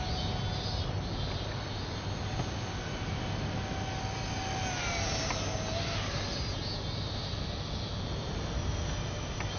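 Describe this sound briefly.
Small electric RC plane's brushless motor and two-blade propeller whining steadily in flight.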